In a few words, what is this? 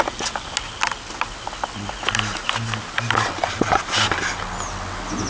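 clicks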